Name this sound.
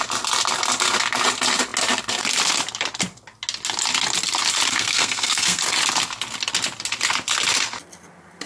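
plastic bag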